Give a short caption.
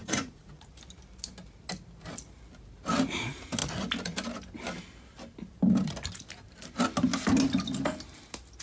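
A soldering iron's cellulose cleaning sponge being wetted with running water: a few handling rubs and knocks.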